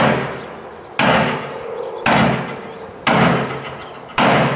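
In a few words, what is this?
bang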